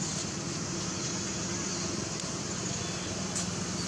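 A steady low mechanical hum with even background noise, and a faint tick about two and a half seconds in.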